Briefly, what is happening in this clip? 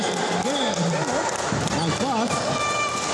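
Basketball game on a hardwood gym floor: a ball being dribbled and bounced, sneakers squeaking, and players calling out to one another, all echoing in a large hall.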